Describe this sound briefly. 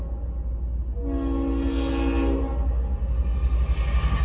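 CSX GE ES44AC-H diesel locomotive sounding its air horn in long and short blasts, the pattern of a grade-crossing signal.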